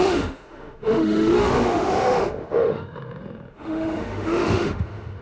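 A lion roaring three times, each roar lasting about a second with short pauses between.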